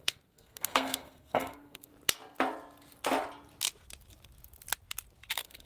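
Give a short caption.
Kindling fire crackling with sharp pops in a stainless-steel fire box, while thin wooden sticks are laid on and clack against each other and the metal in repeated short knocks.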